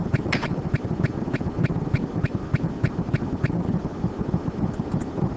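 Light, regular clicks about three a second, fading near the end, over a steady low room rumble.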